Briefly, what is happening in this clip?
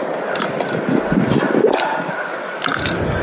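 Sparse faint clicks and light taps of glass bottles and a plastic funnel being handled while pomegranate juice is poured.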